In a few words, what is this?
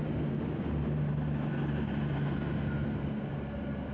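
train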